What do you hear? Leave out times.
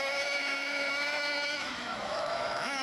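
Nitro engine of a 1/8-scale FTX Outrage RC buggy buzzing at light part throttle while being run in on its third tank.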